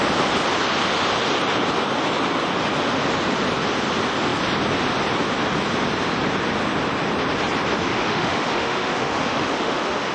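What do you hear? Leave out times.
Steady rushing wind noise.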